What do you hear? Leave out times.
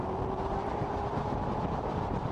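Late Model Stock race car's V8 engine heard from inside the car at racing speed, its pitch climbing in long rises and dropping back several times as the car accelerates and lifts around the oval, over steady road and wind noise.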